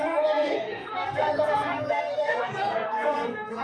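Several people talking at once, their voices overlapping into an unbroken chatter with no single clear speaker.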